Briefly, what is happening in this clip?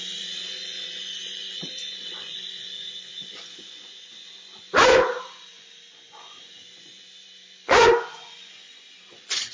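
A Weimaraner puppy barking at a small remote-control toy helicopter.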